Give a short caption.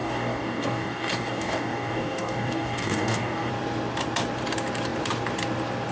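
Small screws and fingers clicking and tapping against a plastic parts tray and the laptop's metal case as screws are picked out and set into an iBook G4's bottom case: a few scattered clicks.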